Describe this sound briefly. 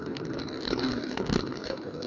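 Street traffic in a slow jam: motorcycle and car engines idling and pulling away close by.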